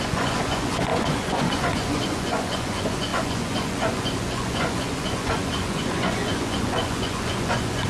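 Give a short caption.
Winterhalder & Hofmeier drop-dial regulator wall clock's deadbeat fusee movement ticking faintly and steadily as the pendulum swings.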